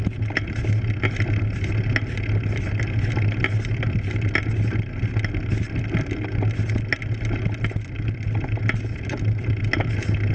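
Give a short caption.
Road bike ridden up a steep dirt climb, heard from a camera mounted on the bike: a steady rumble of tyres on dirt and loose gravel under a constant low hum, with many small rattling clicks from the bike and its mount.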